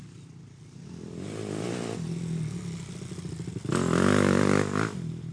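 Motorcycle engine running, growing louder about a second in, then revved hard about four seconds in, the loudest part, before settling back.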